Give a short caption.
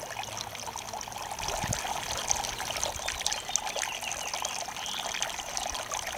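Small garden fountain's water steadily trickling and splashing over rocks from a terracotta spout.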